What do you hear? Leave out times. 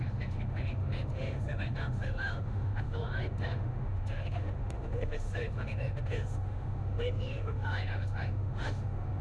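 Conversation and laughter inside the cabin of a Mercedes-AMG GT S on the move, over the steady low drone of its engine and tyres at cruising speed.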